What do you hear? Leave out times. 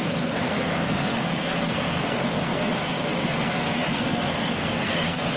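Compressed-air paint spray gun hissing steadily as paint is sprayed on the tractor.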